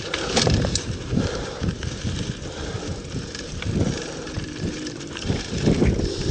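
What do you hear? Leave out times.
Mountain bike rolling down a loose, stony dirt trail.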